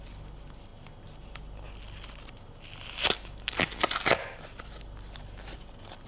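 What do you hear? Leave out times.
Crinkly sheet material being rustled and torn by hand, with scattered light handling clicks and a few louder rustles.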